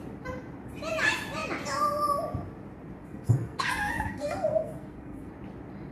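Young girls' high-pitched voices in two short playful stretches of vocal sounds that rise and fall in pitch, with a soft knock just before the second.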